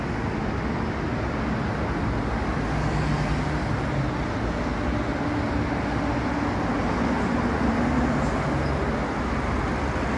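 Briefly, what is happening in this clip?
Steady, loud road traffic passing close by on a busy toll road: a continuous rush of vehicles with shifting low engine hum.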